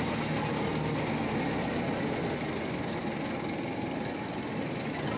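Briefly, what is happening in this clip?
Auto-rickshaw engine running steadily as the rickshaw drives, heard close up from inside its open cab. The noise eases briefly.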